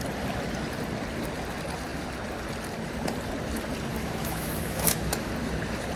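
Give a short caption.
Steady rushing of a river's current flowing past, with a few short sharp clicks.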